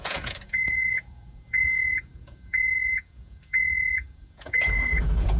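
A car's dashboard warning chime beeping with the ignition on: six even beeps at one pitch, about one a second. A thump comes just before the first beep, and about a second before the end a low rumble rises under the chime.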